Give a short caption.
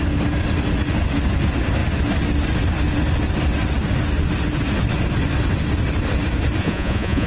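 Freight train cars (covered hoppers, boxcars and tank cars) rolling past on the rails: a steady, unbroken rumble of steel wheels on track.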